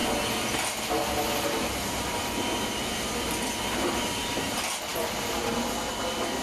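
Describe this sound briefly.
Chain transfer conveyors of a timber infeed line running, carrying softwood boards: a steady mechanical clatter and hum with a few faint knocks.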